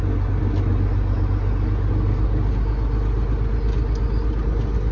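Caterpillar 3406E inline-six diesel of a Freightliner FLD120 running steadily with a low, even hum, heard from inside the cab as the truck rolls slowly.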